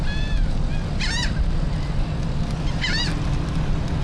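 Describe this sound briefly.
Gulls calling again and again, in clusters of short arched notes, over a steady low rumble.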